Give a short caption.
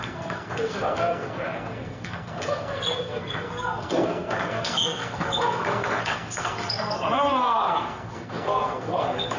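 Table tennis balls clicking off paddles and bouncing on the tables in rallies, many overlapping hits from several tables at once.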